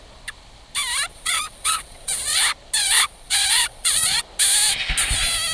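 A predator call giving a quick series of short, high, wavering squeals like a distressed rodent, about nine in a row starting a second in, to lure a coyote closer. A brief low thump sounds near the end.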